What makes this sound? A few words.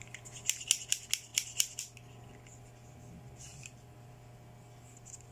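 toy scissors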